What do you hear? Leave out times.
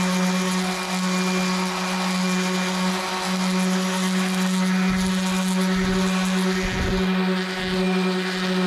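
Corded random orbital sander running steadily at full speed, its 3000-grit hook-and-loop disc sanding the plastic hull of a kayak. This is the last fine-grit step before buffing, to bring back the finish.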